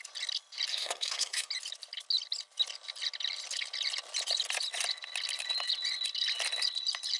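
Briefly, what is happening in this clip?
Paper and plastic bag rustling with irregular light clicks and taps as thin balsa sheets and bagged parts from a model airplane kit are handled and sorted.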